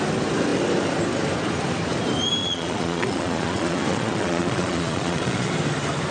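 Steady street traffic noise, with a brief high tone about two and a half seconds in.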